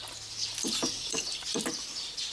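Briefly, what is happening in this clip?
Birds chirping in the background: many quick, high chirps.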